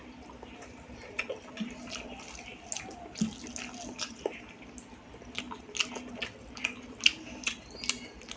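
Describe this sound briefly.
Close-miked eating sounds: wet chewing and lip smacks, and fingers squishing rice mixed with mashed bhorta, heard as many short clicks scattered throughout.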